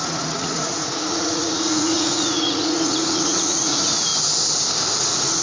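Cicadas singing in chorus: a continuous high, hissing buzz that swells and fades, loudest a little after the middle. A few short, faint chirps come near the middle, and a low steady hum runs underneath.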